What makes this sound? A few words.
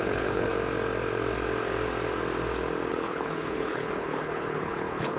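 siren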